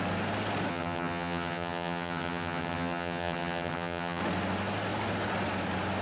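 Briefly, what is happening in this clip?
Tractor-driven wood chipper running steadily: the low hum of the tractor engine under the chipper's dense, even noise.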